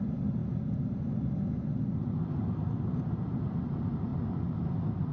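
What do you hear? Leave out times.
Steady low cabin noise of a Boeing 777 airliner in flight: engines and rushing air heard from inside the passenger cabin. Its tone shifts slightly a few times.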